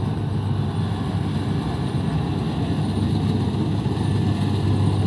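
Kubota DC-70 rice combine harvester's diesel engine running steadily with a low hum while the machine harvests.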